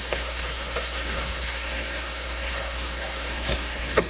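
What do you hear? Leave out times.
Onions frying in oil sizzling steadily in a pan, with a few light clicks and scrapes of a metal spoon working yogurt in a plastic bowl.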